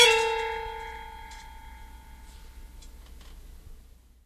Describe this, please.
PliersBottom3b-SM58-2ftAway-Pitch-1-Formant-4
I struck the bottom of a wire suspended 9 1/2-inch pressed steel commercial mixing bowl.
I struck the bowl's bottom with a pair of 8-inch Channellock steel pliers.
The audio was recorded through a Shure SM58 stage microphone, through a Roland VT-3 Voice Transformer into Audacity.
The main Pitch in the VT-3 were set down by approximately 20% of an octave.
The Formants on the VT-3 were set down by approximately 80% of an octave.